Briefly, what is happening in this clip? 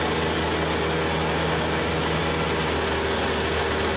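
Cessna 172's piston engine and propeller droning steadily in cruise, heard from inside the cabin.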